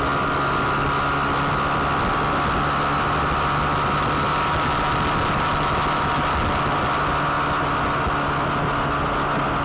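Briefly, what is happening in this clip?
Motorcycle engine running at a steady cruising speed under heavy wind noise on the microphone.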